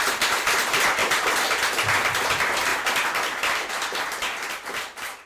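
Audience applauding: a roomful of people clapping, dense and loud, dying away near the end.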